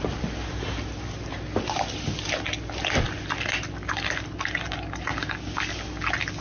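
Welsh corgi chewing on a raw whole chicken, with irregular crunches and clicks of teeth on meat and bone. The crunches are sparse at first and come thick from about one and a half seconds in.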